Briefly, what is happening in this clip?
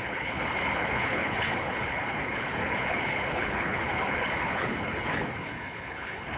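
A long string of empty steel coal gondola wagons rolls past close by, their wheels clattering and rumbling on the rails in a loud, continuous noise.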